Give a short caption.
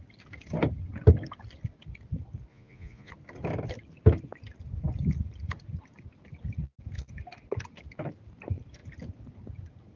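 Water lapping and gurgling against the hull of a small boat.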